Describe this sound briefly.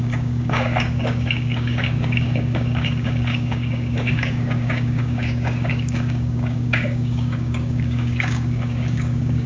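Close-miked mukbang eating of a seafood boil: chewing and biting.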